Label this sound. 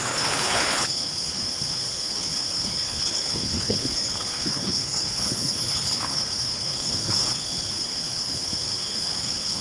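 insects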